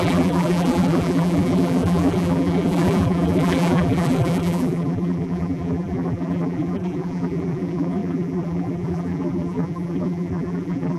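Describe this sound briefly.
Boeing 747-8's GEnx engines at takeoff thrust, heard from the cabin over the wing as a loud steady drone.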